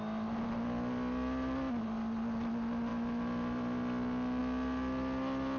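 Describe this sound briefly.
Onboard sound of a Formula Two car's turbocharged 1.8-litre four-cylinder engine at racing speed. It pulls through two upshifts.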